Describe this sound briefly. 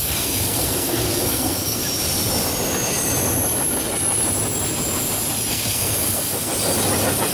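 Double-stack intermodal freight train rolling past, its container well cars making a steady loud rolling noise of steel wheels on rail, with thin high-pitched wheel squeal wavering in and out above it.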